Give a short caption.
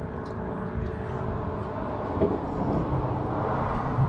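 Motor vehicle engine running nearby with a steady low hum.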